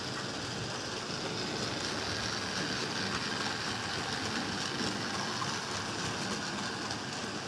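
HO-scale model trains running past: a steady rushing rattle of small metal wheels rolling on the rails, with a thin steady high whine, easing slightly near the end.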